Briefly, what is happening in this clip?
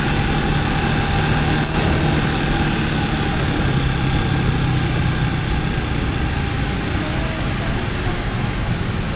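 Steady engine hum and tyre noise of a motorcycle or scooter riding through slow, dense traffic on a wet road, with the surrounding cars and scooters running close by and a horn sounding now and then.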